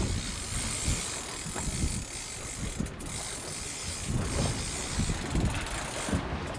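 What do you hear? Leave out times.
Wind buffeting the microphone over water splashing at a boat's stern, in gusts.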